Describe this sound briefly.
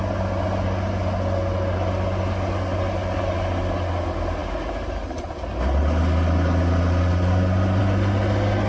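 Komatsu D58P bulldozer's diesel engine running under load while the dozer pushes soil.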